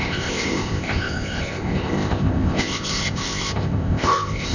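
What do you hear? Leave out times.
R68 subway train pulling out of the station past the listener, its steel wheels running with a steady rumble.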